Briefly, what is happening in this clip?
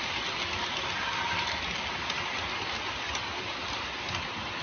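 H0-scale model freight trains rolling on the layout's track, including a PIKO Vectron locomotive hauling Märklin container wagons: a steady rolling hiss of the small wheels on the rails, with faint clicks.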